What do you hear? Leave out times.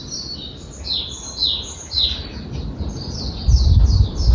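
A small bird chirping outdoors, a quick string of short, falling chirps.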